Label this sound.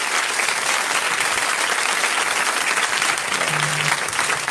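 applause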